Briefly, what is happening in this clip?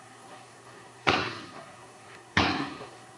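Kicks landing on a hanging heavy punching bag.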